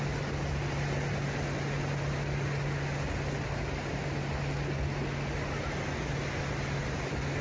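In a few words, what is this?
surf and wind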